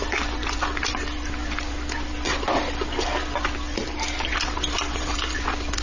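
Close-miked eating sounds: small wet mouth clicks and smacks of chewing spicy braised fish, with a few sharper clicks, the loudest about two and a half and three and a half seconds in, over a steady low hum.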